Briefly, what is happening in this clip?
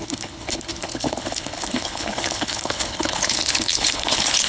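Battered eggplant slices deep-frying in hot oil.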